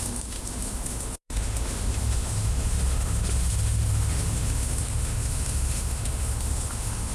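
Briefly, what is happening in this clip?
Water pouring steadily from the aquaponics return drain pipe into the 200-gallon fish tank, a continuous splashing trickle.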